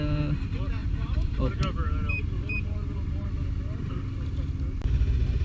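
Snowmobile engines idling with a low, steady rumble. Two short high beeps sound about halfway through.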